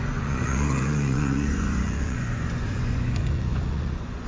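A car driving past close by: its engine drones steadily with tyre noise for about four seconds, then fades.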